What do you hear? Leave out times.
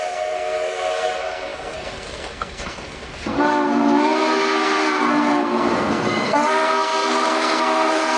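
Recorded real train sound: a steam locomotive's chime whistle blows a blast.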